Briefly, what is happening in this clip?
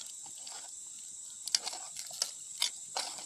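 A metal spoon scraping and clinking against an aluminium pot as the food is stirred, in irregular short clicks.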